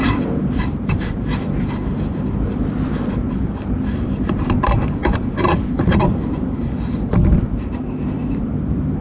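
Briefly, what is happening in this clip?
A cat rubbing its face, chin and fur against a GoPro camera, heard right on the camera's microphone as scratchy rubbing and scraping broken by irregular sharp knocks.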